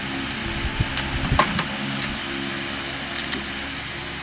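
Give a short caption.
A plastic rice paddle stirring and scraping soft, egg-coated bread cubes in a metal bowl, with a few sharp clicks against the bowl, over a steady low hum.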